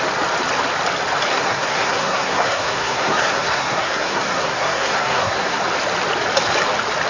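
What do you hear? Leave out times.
Shallow stream flowing over stones, a steady rush of running water.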